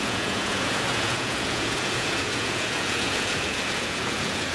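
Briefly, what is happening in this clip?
N-gauge model trains running on layout track: a steady whirring hiss of small electric motors and wheels rolling on the rails.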